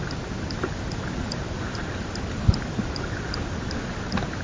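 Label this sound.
kayak paddling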